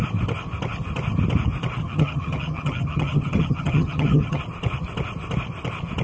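Model vertical single-cylinder steam engine running on steam, its exhaust chuffing in a steady quick rhythm. It is picking up speed slightly as the boiler pressure rises, on its first steam run after an overhaul.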